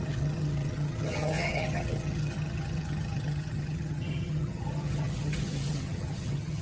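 Busy wholesale market background: a steady low motor drone under scattered voices, with one voice heard briefly about a second in.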